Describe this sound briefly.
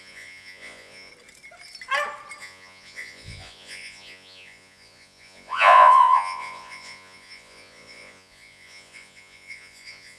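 Beagle hound giving tongue on a hare trail.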